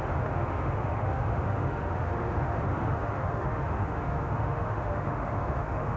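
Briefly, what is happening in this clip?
Boeing 737 jet engines running steadily at low taxi power, a constant low rumble with a broad hiss above it.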